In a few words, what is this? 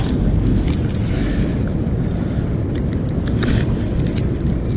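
wind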